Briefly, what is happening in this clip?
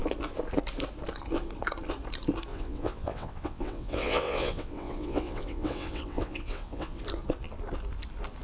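Close-miked eating of raw shrimp marinated in chili sauce.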